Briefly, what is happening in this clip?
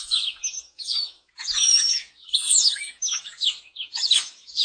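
Many birds chirping and calling at once, a continuous chatter of short high calls overlapping one another. The calls grow louder.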